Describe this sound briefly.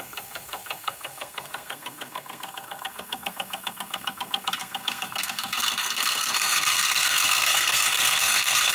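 Early Schoenner toy steam engine running, its flywheel driving a tin spinning toy by a string belt.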